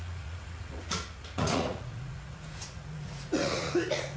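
A steady low hum with a few sharp knocks and clatters, the loudest about one and a half seconds in and a cluster around three and a half to four seconds in; the hum steps up in pitch about one and a half seconds in.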